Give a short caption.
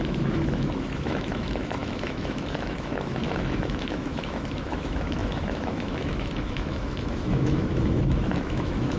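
Steady rain: a dense hiss with many separate drop ticks.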